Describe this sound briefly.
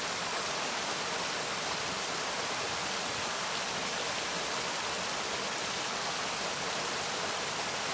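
A mountain stream running over a small cascade between boulders into a pool.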